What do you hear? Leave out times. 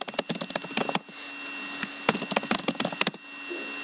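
Typing on a laptop keyboard: two quick runs of keystrokes.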